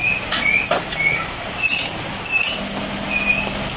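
Espresso-making clatter: a few metal clicks and knocks as the portafilter is handled and fitted to the espresso machine, with a string of short high squeaks and a brief low hum near the end.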